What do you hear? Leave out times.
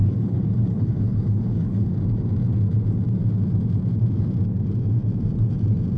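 Cabin noise of an Airbus A330-200 climbing out just after takeoff: the engines at takeoff thrust and the rushing air give a steady, loud, deep rumble heard from inside the cabin.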